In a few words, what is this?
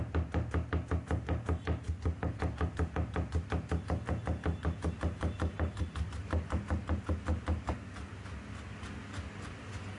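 knocking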